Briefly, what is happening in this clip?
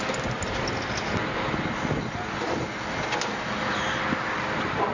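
Heavy crane lorries' engines running steadily amid road traffic noise.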